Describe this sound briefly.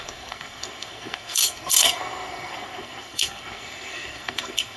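Scattered metallic clicks and clanks of a valve spring compressor being handled and set up on a cylinder head.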